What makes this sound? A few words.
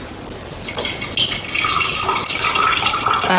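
dripping water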